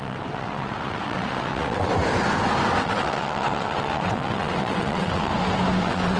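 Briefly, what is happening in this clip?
Cars passing on a street, one after another.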